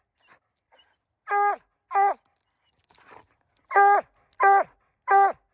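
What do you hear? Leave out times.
A coonhound barking treed at the foot of a tree, the steady chop a hound gives when it has a raccoon up the tree.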